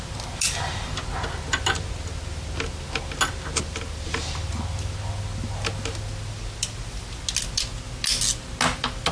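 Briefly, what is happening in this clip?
Socket ratchet clicking in irregular runs as a 10 mm socket on a long extension loosens the bolts holding down a car's air intake resonator box, with a few sharp metal clinks of the tools.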